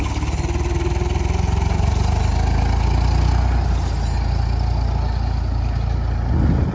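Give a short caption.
Massey Ferguson 255 tractor's diesel engine running steadily under load.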